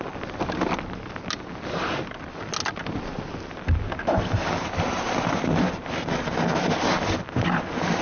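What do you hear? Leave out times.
Nylon sleeping bag and stuff sack rustling and crinkling as they are handled and spread out, in irregular bursts, with a few sharp knocks early on.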